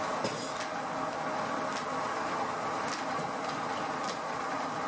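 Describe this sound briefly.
Steam-powered sawmill's flat drive belts, pulleys and large circular saw blade running idle at a steady speed.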